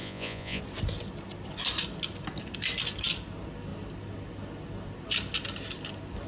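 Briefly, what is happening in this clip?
Scattered light clicks, clinks and rustles of small items being handled.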